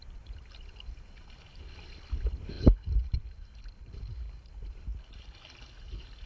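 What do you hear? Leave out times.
Small waves lapping and sloshing against a camera held at the waterline.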